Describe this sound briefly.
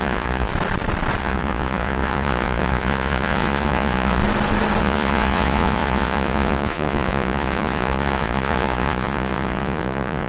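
Fun Cup race car's Volkswagen engine at racing speed, heard from inside the cockpit over a constant rush of road and wind noise.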